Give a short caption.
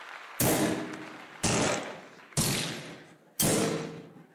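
Applause dying away.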